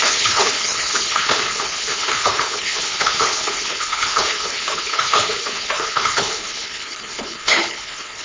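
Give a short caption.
Onions and tomatoes sizzling in hot oil in a nonstick wok, a steady hiss with scattered crackles.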